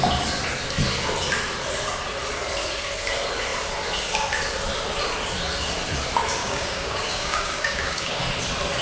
Montagnole, France - Walking in the mine
We are walking into the underground abandoned cement mine. In this old tunnel, there's water flowing and a large reverb.
June 2017